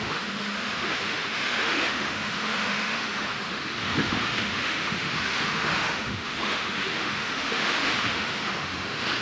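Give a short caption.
Wind and a choppy sea.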